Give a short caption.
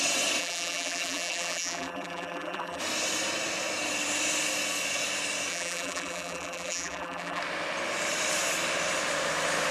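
Loaded diesel trucks passing close by one after another: engine and tyre noise swells and fades as each goes by.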